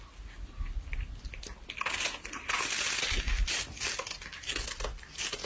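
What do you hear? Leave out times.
A cat crunching a hard treat held in its paws.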